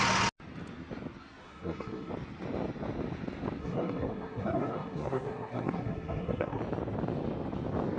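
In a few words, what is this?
aircraft engine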